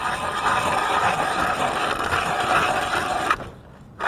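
Hand ice auger's blades cutting into lake ice as it is cranked: a steady grinding scrape that stops suddenly about three and a half seconds in when the hole is through and the auger is lifted out. A second short scrape follows near the end.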